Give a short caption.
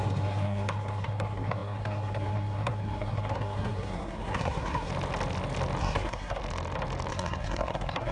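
Vehicle engine running steadily while driving along a rough grassy dirt track.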